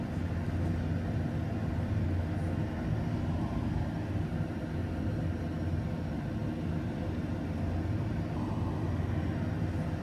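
Steady low hum and rumble that runs on without a break or a change in level.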